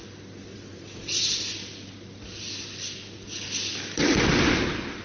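A judoka thrown to the tatami landing in a breakfall: one loud slap-thud on the mat about four seconds in, echoing through the sports hall. A few soft brushing sounds come before it.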